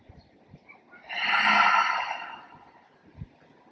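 A woman's single long, audible breath, about a second and a half long, starting about a second in, swelling and then fading away.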